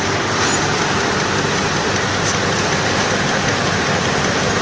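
Yarn winding machine running steadily, its roller turning a row of cones as yarn unravelled from defective knitted sweater fabric winds on: an even, unbroken mechanical running noise.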